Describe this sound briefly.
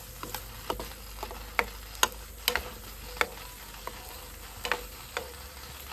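Scrambled eggs with zucchini and cherry tomatoes sizzling in a ceramic-coated frying pan as a plastic spatula stirs and scrapes them.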